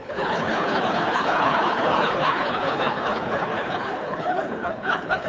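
An audience laughing loudly, breaking out suddenly at the start and holding for several seconds.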